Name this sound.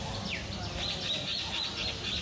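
bird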